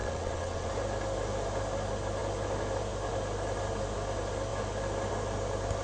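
Steady low electrical hum with a constant hiss from a running aquarium pump, unchanging throughout, with one faint tick near the end.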